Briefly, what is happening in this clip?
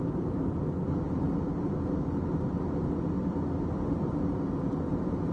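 Steady cabin noise of an Airbus A321-231 climbing out after takeoff: a constant rush of air and the hum of its IAE V2500 turbofan engines, unchanging in level.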